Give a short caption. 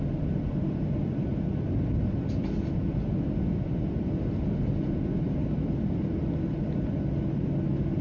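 Jet airliner taxiing, heard from inside the cabin: the engines at low taxi power make a steady rumble with a low hum whose pitch shifts slightly over time.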